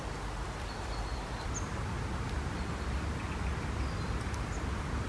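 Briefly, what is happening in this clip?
Steady outdoor ambience in the rain: a continuous low rumble with faint scattered ticks of rain, and a few short, high bird chirps now and then.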